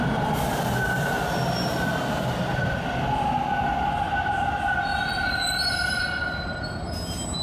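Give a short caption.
TTC T1 subway cars running along the platform: first a train passing through without stopping.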